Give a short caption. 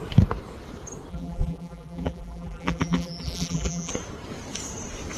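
A bird singing three phrases of rapid high notes, each sliding down in pitch, over steady outdoor background noise.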